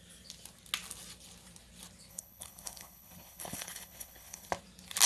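Paper sheets and packaging being handled: rustling with a few light taps, then a short, loud crinkle near the end.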